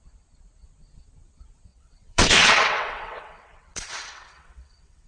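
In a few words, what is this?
rifle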